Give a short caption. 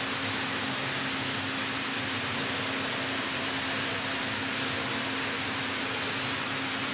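Heller CNC four-roll hydraulic plate bending roll running as it rolls a steel plate into a cylinder: a steady hum with an even hiss over it, unchanging throughout.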